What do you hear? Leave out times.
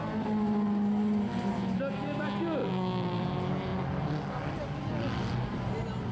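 Several small race cars' engines revving hard around a dirt track, their pitch climbing under acceleration and dropping as the drivers lift for the bends.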